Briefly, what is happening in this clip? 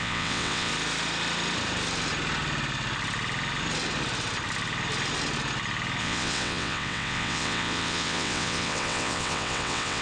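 Mahindra Alfa Plus three-wheeler autorickshaw's engine running as it drives through ploughed mud, its pitch rising and falling with the throttle.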